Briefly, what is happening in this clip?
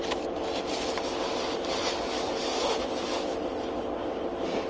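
Steady even hum inside a car, with scattered light ticks and crackles over it.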